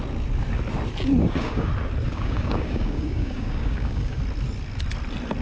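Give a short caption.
Mountain bike riding down a dirt downhill trail, heard through a GoPro's microphone: a steady rush of wind and rumble, with the tyres and bike rattling and clicking over rough ground.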